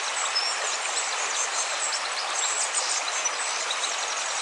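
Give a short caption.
River water flowing in a steady rush, with bursts of high, rapid chirping calls coming and going over it.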